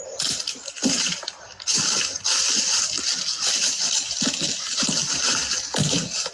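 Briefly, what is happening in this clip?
Forest soundscape: faint bird chirps over a low steady hum.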